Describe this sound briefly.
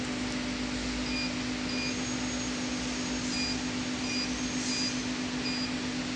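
Steady hum of a pillow-type flow packing machine.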